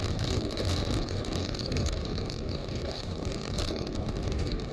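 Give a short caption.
Rushing wind buffeting a bicycle-mounted camera's microphone on a fast road descent, mixed with tyre-on-asphalt rumble. A few sharp knocks from bumps in the road stand out.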